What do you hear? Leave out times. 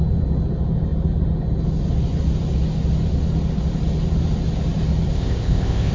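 Belanger Vector car wash spraying water onto the car, heard from inside the cabin.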